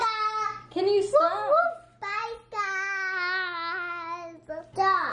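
A young boy singing in a high voice: a few short phrases, then one long held note of about two seconds, ending with a short falling call.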